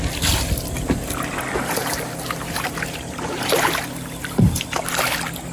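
Wooden canoe paddles dipping and splashing in lake water, with a few short knocks and one sharp knock about two-thirds of the way through.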